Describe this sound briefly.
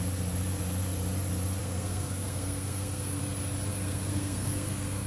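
The diesel engine of a custom Leyland truck with a 411 engine, running steadily under way as heard from the cab, a continuous low drone whose pitch holds nearly constant.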